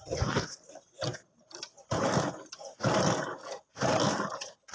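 Small single-cylinder motorcycle being kick-started over and over, about once a second, each kick cranking the engine briefly without it catching.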